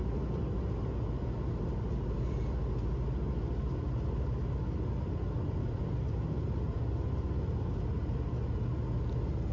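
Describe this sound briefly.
Airbus A220-300's Pratt & Whitney PW1500G turbofan engines at takeoff power, heard from inside the cabin beside the engine.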